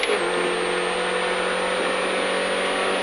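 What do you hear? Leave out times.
Rally Mini's engine under full throttle, heard from inside the cabin.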